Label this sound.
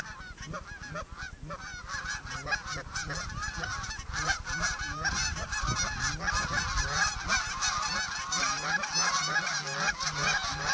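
goose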